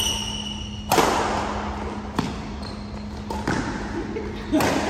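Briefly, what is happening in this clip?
Badminton rally: a string of sharp racket hits on the shuttlecock at irregular intervals, each echoing in the large sports hall, with players' voices between them.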